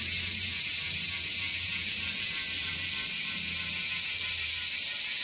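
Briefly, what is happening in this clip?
Speedone Torpedo rear hub freewheeling as the rear wheel spins, its pawls giving a fast, high-pitched ratcheting buzz that slowly drops in pitch as the wheel slows.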